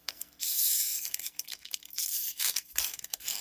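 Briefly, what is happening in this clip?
Foil wrapper of a Magic: The Gathering booster pack torn open by hand.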